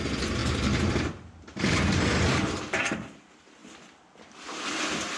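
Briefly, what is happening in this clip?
A handheld power tool cutting across a corrugated metal roofing sheet.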